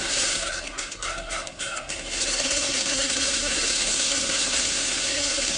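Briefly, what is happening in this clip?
Industrial sewing machine stitching a fabric collar band.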